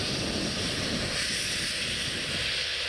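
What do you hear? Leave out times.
A train of a steam locomotive, a DE10 diesel-hydraulic locomotive and passenger coaches passing at close range: steady rumble of engines and wheels on the rails. Two spells of loud steam hiss sound over it.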